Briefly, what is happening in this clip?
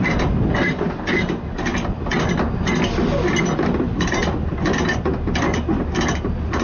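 Flatbed trailer strap winch being turned with a winch bar, its ratchet pawl clicking in a long run of regular clicks as the cargo strap is tightened.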